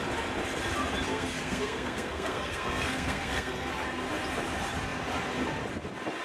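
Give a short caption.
Freight train of covered grain hopper cars rolling past close by: a loud, steady rumble and clatter of steel wheels on the rails.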